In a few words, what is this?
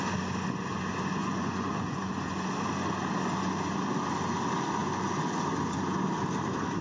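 combine harvester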